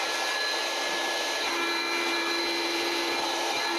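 Electric heat gun running steadily, blowing hot air onto heat-shrink tubing over the wires: a steady rush of air with a whine from its fan motor.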